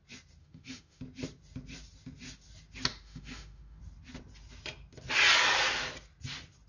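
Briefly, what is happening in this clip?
Pencil scratching and rubbing on paper in quick sketching strokes.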